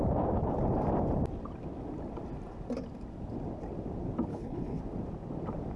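Wind buffeting the microphone on a bass boat on choppy open water. The rumble drops sharply about one and a half seconds in, after a click, and a few light knocks follow.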